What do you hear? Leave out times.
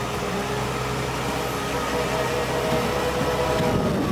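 Diesel engine of a HUDDIG 1260C backhoe loader on Soucy rubber tracks, working under load as the machine pushes soil with its front bucket. Its pitch shifts and it gets louder as it goes.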